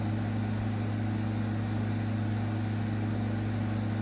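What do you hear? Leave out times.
Steady low machine hum that does not change.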